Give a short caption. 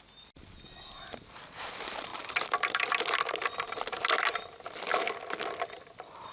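Quail eggs poured from a woven basket into a pan of water, clicking against one another and splashing.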